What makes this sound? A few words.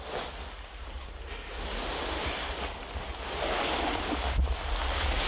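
breath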